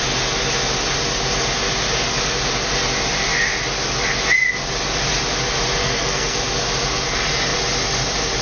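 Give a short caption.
An electric buffing motor runs steadily as a briar pipe bowl is held against its spinning buffing wheel.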